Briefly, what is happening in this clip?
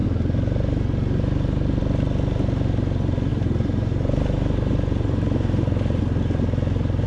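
Four-wheeler ATV engine running at a steady speed while riding.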